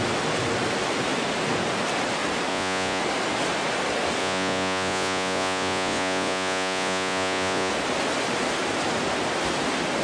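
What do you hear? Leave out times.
Several swimmers splashing through a front-crawl race in a pool: a steady rushing wash of water noise that does not let up.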